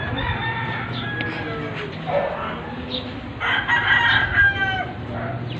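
A drawn-out animal call about three seconds in, lasting over a second with several stacked pitches and dipping slightly at the end. Fainter, shorter calls come a second or two earlier.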